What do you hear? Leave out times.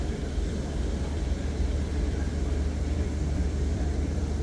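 Steady hissing roar from standing steam locomotive 34072 '257 Squadron', a Southern Railway Bulleid Battle of Britain class Pacific, with a continuous low rumble underneath.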